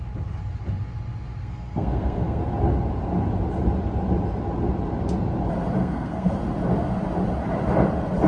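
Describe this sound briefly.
Running noise of the Sunrise Seto sleeper train, a 285 series electric train, heard from inside the cars.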